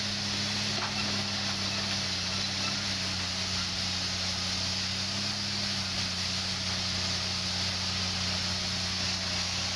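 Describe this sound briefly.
Komatsu PC300 hydraulic excavator's diesel engine running under working load as the machine swings, digs and dumps coal into a dump truck. The engine note rises and falls with the load, over a steady hiss.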